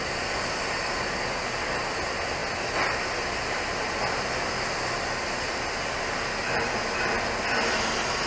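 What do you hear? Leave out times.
TIG welding arc burning steadily on a pipe joint, giving an even hiss.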